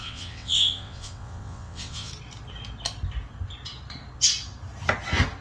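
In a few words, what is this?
vegetable peeler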